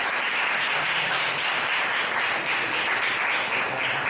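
Audience applauding, breaking out suddenly and going on steadily.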